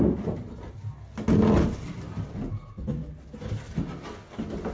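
Plastic packaging and cardboard box rustling and crinkling as parts are rummaged for and lifted out of the box. There is a louder burst just after the start and another lasting about half a second around one and a half seconds in, then lighter rustles.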